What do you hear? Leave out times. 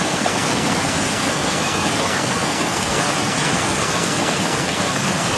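Loud, steady rushing water, an even noise with no breaks or separate splashes.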